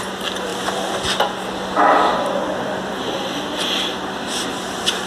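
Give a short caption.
Scattered clicks and rustles of hands working around a truck's dashboard and a laptop.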